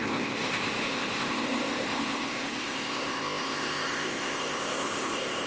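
Cosori blender's motor running at full speed, grinding roasted green chillies into a sauce: a steady whine that winds down near the end.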